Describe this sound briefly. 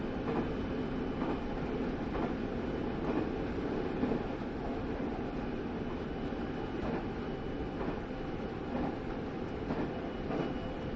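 JR Central 313 series electric train running at steady speed, heard from behind the driver's cab: a continuous rumble of wheels on rail with repeated clacks as the wheels cross rail joints, over a steady hum.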